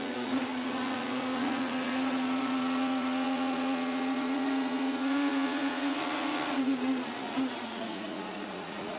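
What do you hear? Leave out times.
BMW V8 GT race car's engine heard onboard at racing speed.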